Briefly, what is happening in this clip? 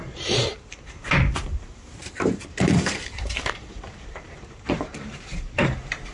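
Footsteps going down wooden stairs: an irregular series of knocks and thumps, a few of them louder.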